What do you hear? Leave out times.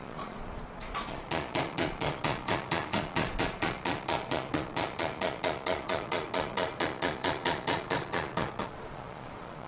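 A hammer tapping a brass punch against the metal lock ring of a new fuel tank sending unit, driving the ring round to lock it in place.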